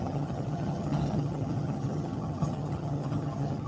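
Pickup truck driving away over a dry dirt road: steady engine hum with road noise.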